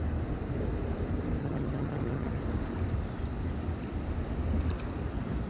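Wind buffeting the microphone, a low uneven rumble, over the rush of shallow river water.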